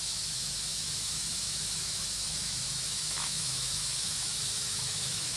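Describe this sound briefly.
Steady outdoor background: a high hiss over a low hum, with a few faint clicks and taps here and there.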